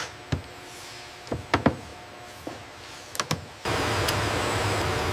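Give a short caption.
Scattered sharp knocks and taps as a large wood-veneer panel is handled.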